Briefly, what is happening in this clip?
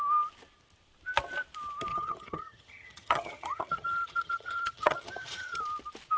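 A person whistling a slow tune in long held notes, between sharp knocks and rustles of sticks being handled.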